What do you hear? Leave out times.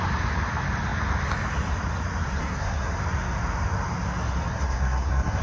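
Steady outdoor farm-field ambience: a constant low rumble under a soft, even hiss, with no distinct events.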